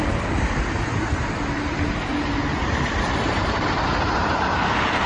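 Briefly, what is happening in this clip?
Road traffic: cars and a box van drive past one after another, each pass swelling and fading as a whoosh of tyre noise, about five passes in all.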